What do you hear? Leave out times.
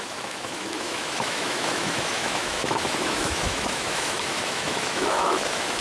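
Rain falling on jungle foliage.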